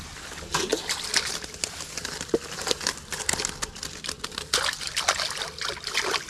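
Water splashing and sloshing in many small, quick splashes as a wire-mesh keep basket sitting in the shallows is opened and handled and a freshly caught sunfish is put into it.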